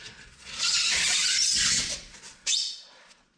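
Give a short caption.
Foam insulation being torn and scraped out from behind a shipping-container wall panel: a long noisy stretch of tearing, a short burst, a brief pause.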